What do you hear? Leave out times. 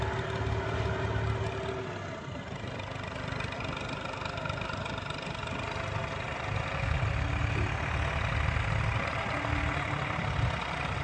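Modified Massey Ferguson 240 tractor's three-cylinder diesel engine running steadily.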